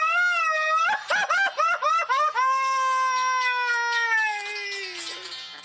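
A man's Mexican grito: a long, high yell that wavers in pitch, breaking about a second in into a run of rapid, stuttering yips, then a long held cry that slides slowly downward and fades out around five and a half seconds in.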